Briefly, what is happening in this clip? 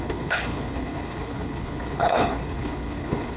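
Three short clinks of kitchen utensils and dishes knocking together, a little ringing after each.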